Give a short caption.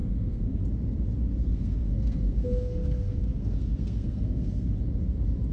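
Steady low rumble inside the cabin of an Airbus A321neo taxiing, from its engines at low power and its wheels rolling on the taxiway.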